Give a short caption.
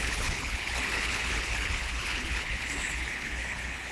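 Steady rush of the swollen Tigris River flowing fast at high water, with gusts of wind buffeting the microphone as a low, uneven rumble.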